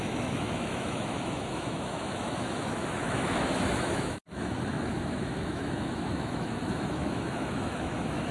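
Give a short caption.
Ocean surf breaking and washing up over wet sand: a continuous wash that swells and eases with the waves.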